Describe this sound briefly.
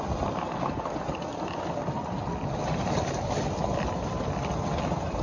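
EZGo 36-volt electric golf cart being driven over gravel: a steady rumble of tyres on gravel mixed with wind on the microphone, with a faint motor whine that rises in pitch as the cart sets off.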